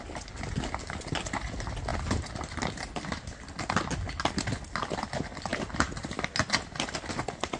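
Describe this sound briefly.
Horses' hooves clip-clopping at a walk on a rocky dirt trail: a steady, uneven run of sharp clacks as hooves strike stones and ground.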